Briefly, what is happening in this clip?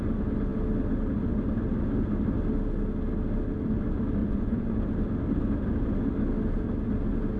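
New Holland TX66 combine harvester running steadily at work in wheat: a continuous low drone of engine and threshing machinery with a constant hum.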